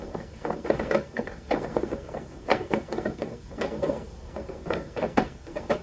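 Plastic gears of a 3D-printed PLA pendulum clock clicking and rattling irregularly as its moon-phase dial is turned by hand, in uneven clusters of small clicks.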